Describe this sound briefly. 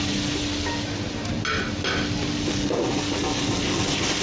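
Busy kitchen noise: a steady hum under a hiss.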